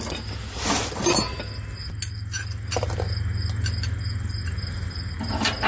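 A few light metallic clinks and taps as the steel stub guards, bolts and tool on a haybine cutter bar are handled, the sharpest about a second in, over a faint steady low hum.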